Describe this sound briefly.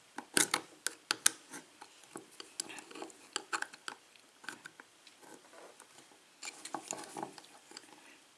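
Small metallic clicks, taps and short scrapes at irregular intervals as tools and fingers work at the retaining clip on the back of a Russwin KIK lock cylinder, trying to pry it off.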